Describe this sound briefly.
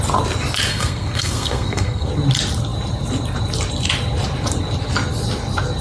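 Close-miked eating: faint chewing and crunching of crispy fried catfish and green mango salad, with scattered short sharp clicks over a low steady room hum.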